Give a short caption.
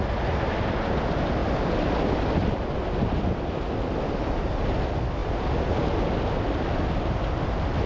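Steady road and wind noise of a car driving: a dense, even rumble with no breaks.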